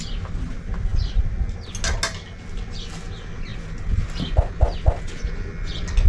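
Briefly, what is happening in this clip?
Spoons clinking and scraping on plates during a meal.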